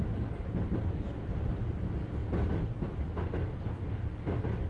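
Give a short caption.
Keio 7000 series commuter train heard from inside the car: a steady low rumble with wheels clacking over rail joints.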